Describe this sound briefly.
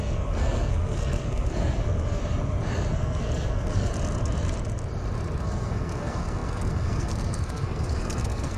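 Wind rushing over the microphone of a moving bicycle: a steady, loud rumble, with road and traffic noise.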